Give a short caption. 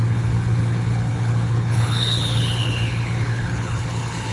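Shin-Keisei 80000 series electric train standing at the platform with a steady low hum.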